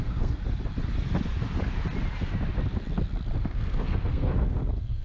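Strong wind buffeting the microphone, a loud, steady low rumble with ragged gusts, over surf breaking on the beach.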